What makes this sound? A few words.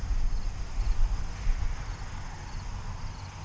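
insects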